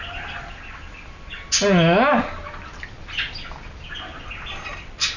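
A brief hummed "er" from a woman about one and a half seconds in. Around it, a few soft clicks of a metal spoon against the bowl as it scoops thick red bean soup.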